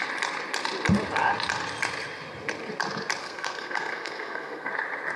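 Scattered sharp light clicks and taps, a few every second and thinning out near the end, with one dull low thump about half a second in, over the steady hum of the hall.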